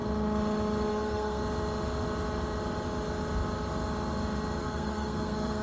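Kalmar EC 15 forklift running, a steady hum and whine of several held tones over a low rumble.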